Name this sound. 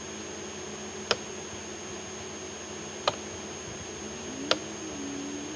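computer mouse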